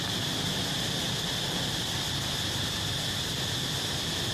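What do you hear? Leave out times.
Steady outdoor background noise: a constant high hiss over a low rumble, with no distinct events.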